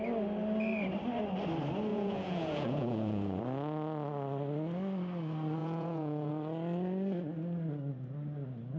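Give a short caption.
Ford Fiesta RS WRC rally car driven hard on a tarmac stage: its turbocharged four-cylinder engine revs rise and fall again and again through gear changes and lifts for bends, ending in a long climbing pull.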